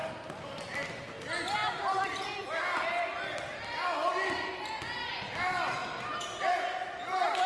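Basketball shoes squeaking on a hardwood court in quick, repeated chirps as players run and cut, with a ball bouncing on the floor and voices calling out in the echoing gym.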